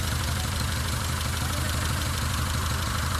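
A motor vehicle's engine idling steadily, a low even rumble with no change in speed.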